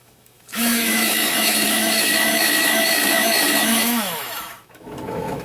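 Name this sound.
pencil sharpener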